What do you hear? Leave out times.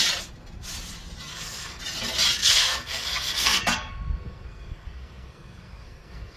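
Metal pizza peel scraping across the stone floor of a pizza oven as the bread is turned and lifted, in three rasping strokes.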